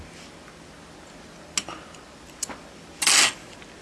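Small sharp clicks and ticks of metal tweezers and small parts against an opened Samsung Galaxy S20 Ultra's frame, with one much louder short clatter a little past three seconds in.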